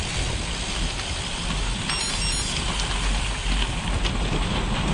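Wind buffeting an action camera's microphone on a moving bicycle, with a steady deep rumble. About two seconds in, faint high-pitched tones sound briefly.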